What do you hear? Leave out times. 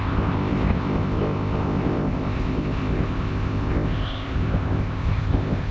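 Wind buffeting the microphone of a moving motorbike on a wet road, over the steady rumble of the engine and road.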